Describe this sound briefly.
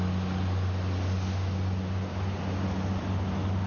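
City street traffic with buses running, a steady low engine hum under it, and cars passing.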